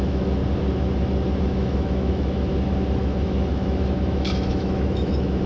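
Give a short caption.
Heavy equipment's diesel engine idling steadily.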